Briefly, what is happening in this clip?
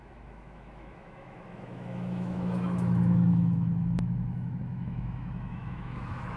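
A motor vehicle drives past close by.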